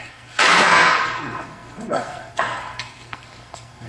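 A loaded barbell set back into the steel rack's hooks with one loud metal clank about half a second in, ringing off over about a second. A second, sharper knock follows near the end.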